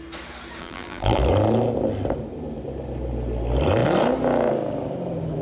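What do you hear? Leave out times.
2010 Chevy Camaro SS's 6.2-litre V8 idling through an exhaust with the stock catalytic converters, an X-pipe and the mid resonators and rear mufflers deleted, basically straight pipes.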